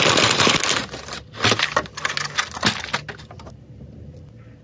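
Packaging crinkling and tearing. It is dense for about the first second, then breaks into scattered crackles and clicks that die away after about three seconds.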